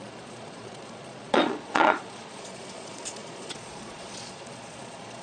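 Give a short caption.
Dishes and metal utensils clinking over a steady hiss.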